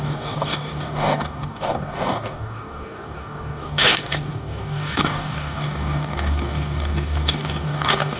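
Handling sounds of clay pottery being set on a metal wire grill in a pit kiln: light clicks and taps, a sharp knock about three and a half seconds in and a smaller one a second later, over a low steady hum.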